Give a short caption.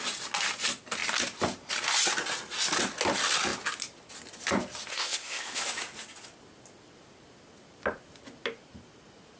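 A block of butter being taken from its cardboard carton and unwrapped by hand. A few scattered taps and rustles of the box come first.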